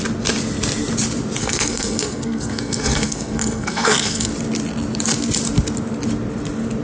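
Clear plastic team bag crinkling and rustling in irregular crackles as a jumbo trading card is slid into it.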